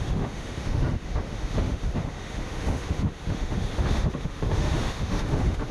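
Wind buffeting the microphone over the low rumble of a moving train, heard from aboard the train while a freight train passes on the next track.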